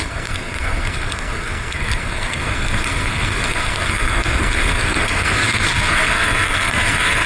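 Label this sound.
skis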